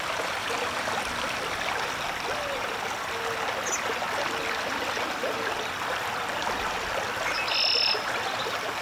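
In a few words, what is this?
animal call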